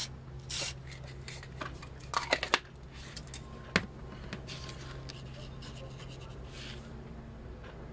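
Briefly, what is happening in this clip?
Aerosol spray-paint can sprayed onto a piece of cardboard.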